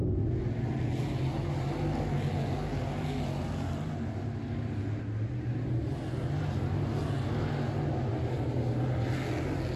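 Dirt late model race cars' V8 engines running laps on a dirt oval, a loud, steady drone of several cars at speed.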